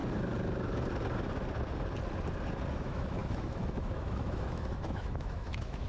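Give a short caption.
Dirt bike engine running hard through an enduro race course, revs rising and falling again and again.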